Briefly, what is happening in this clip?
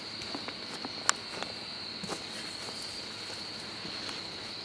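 Crickets chirping in a steady, high-pitched chorus.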